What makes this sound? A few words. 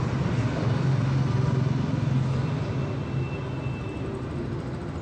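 motorcycle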